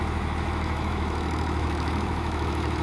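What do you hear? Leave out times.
Sonalika tractor's diesel engine running steadily under load, driving a rear-mounted rotary tiller that churns through the soil.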